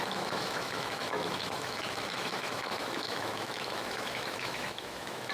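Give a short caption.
Battered vegetable pakoras deep-frying in hot oil in a karahi, sizzling steadily with many small crackles and pops.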